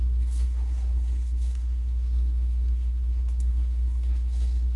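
Steady low electrical hum with a few faint, scattered clicks of a computer mouse.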